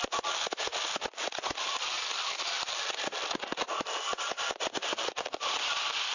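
Fireworks going off overhead: a dense, irregular run of many sharp pops and crackles every second, over a steady hiss.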